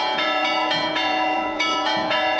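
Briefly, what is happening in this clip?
Church bells in a bell tower ringing a fast, continuous peal of repeated strikes, their tones ringing on and overlapping: festive ringing for a religious procession.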